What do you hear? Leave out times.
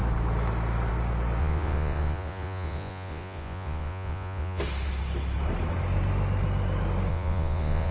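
Diesel container-delivery truck's engine running and changing pitch as it drives and maneuvers.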